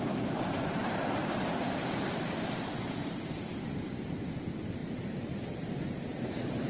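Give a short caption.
Rough monsoon surf breaking on a sandy shore: a continuous rush of waves that swells and ebbs as successive breakers come in.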